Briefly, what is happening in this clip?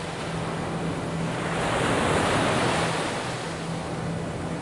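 Ocean surf breaking.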